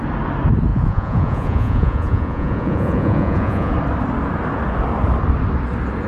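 A car driving past on a country road: a steady rush of tyre and engine noise that swells in the middle, with wind rumbling on the microphone.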